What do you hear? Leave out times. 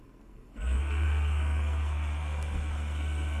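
Industrial sewing machine servo motor spinning its bare pulley in repeated runs.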